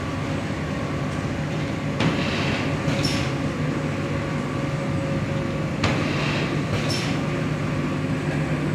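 Stand-up zipper pouch making machine running with a steady mechanical hum. About every four seconds its cycle repeats: a sharp knock, a short hiss, then a high clack.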